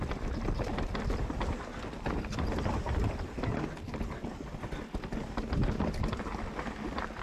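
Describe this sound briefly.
Commencal Meta enduro mountain bike ridden down rough singletrack: a dense, irregular clatter of knocks and rattles as it runs over the trail, over a steady low rumble.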